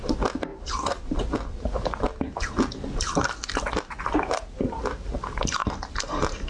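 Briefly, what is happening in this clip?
Close-miked chewing of a green-coated ice cream bar, with many quick, irregular crunches and crackles from the hard coating.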